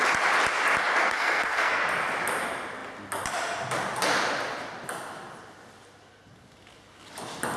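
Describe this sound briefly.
Table tennis ball clicking off rackets and bouncing on the table during doubles rallies, amid voices in a large hall.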